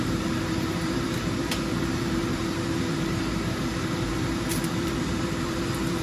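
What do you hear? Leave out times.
A steady whirring machine hum with a hiss, with a few faint clicks.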